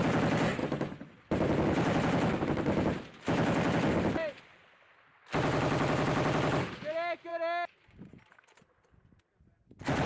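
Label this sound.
machine gun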